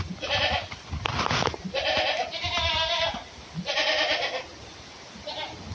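Baby goat bleating four times, the second bleat long and quavering, the last one faint. A short scuffling noise comes about a second in.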